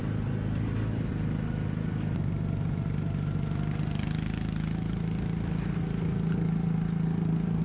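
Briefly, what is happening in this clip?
The small gasoline engine of a Tomorrowland Speedway ride car running steadily under throttle, its note rising and falling a little as the car's speed changes.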